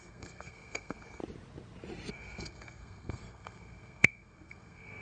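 A Pomeranian sniffing and nosing right at the camera: short sniffs with scattered small clicks of its nose and fur against the camera, and one sharp knock about four seconds in.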